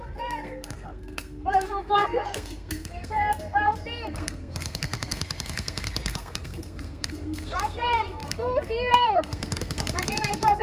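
Airsoft guns firing on full auto: two rapid runs of snapping shots, each about two seconds long, one near the middle and one near the end, with scattered single shots between them. Players shout to each other throughout.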